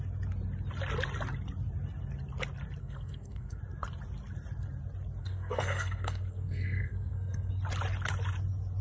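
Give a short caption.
Shallow water splashing and sloshing in short, irregular bursts as a large channel catfish is gripped by hand in the water at the bank, over a steady low hum.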